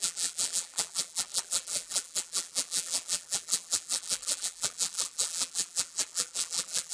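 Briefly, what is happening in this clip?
Zena Disco Flash White, a category 2 strobe firework, burning.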